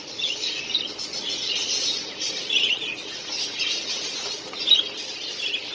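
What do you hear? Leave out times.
A flock of budgerigars chattering and chirping continuously, with wings flapping as birds flutter around their food dishes.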